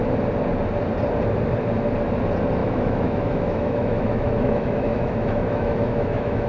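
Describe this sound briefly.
Combine harvester running under load while harvesting corn, heard from inside the cab: a steady machinery drone with a constant hum and no change in pace.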